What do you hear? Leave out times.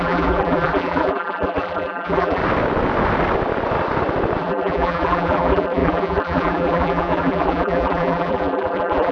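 Onboard recording of a small electric RC flying wing (AR900) in flight at half throttle: a loud, steady rush of wind over the airframe and the camera's microphone, with buffeting and a faint steady motor-and-propeller whine underneath.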